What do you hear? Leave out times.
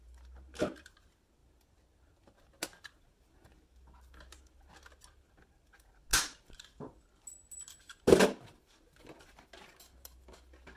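Hand rivet gun pulling 3/16-inch pop rivets through a metal bracket into a plastic snow flap.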